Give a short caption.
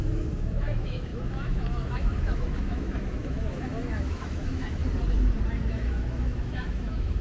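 Busy city-street ambience: passers-by talking over a steady hum of traffic.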